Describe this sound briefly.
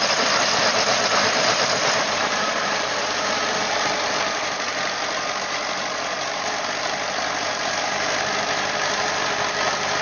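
Massey Ferguson 185 tractor's four-cylinder diesel engine running steadily under load, driving a rear rotary tiller through flooded paddy mud.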